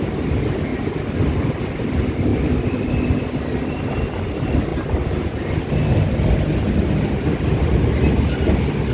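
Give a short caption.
Old Toshiba-built metro train running along the track, heard from inside the car.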